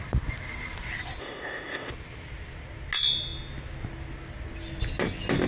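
Sharp metallic knocks and clinks from parts of a disassembled Husqvarna 365 chainsaw being handled. There are four knocks; the one about two and a half seconds in is the loudest and rings briefly, and the last two come close together near the end.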